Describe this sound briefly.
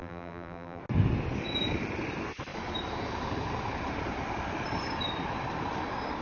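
Cummins ISM diesel engine of a Gillig transit bus pulling away.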